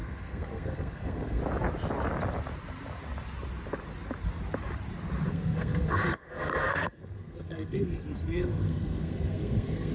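Low, steady rumble of wind buffeting the microphone while a Kingsong 16S electric unicycle is ridden along paving, with a brief drop and burst in the sound about six to seven seconds in.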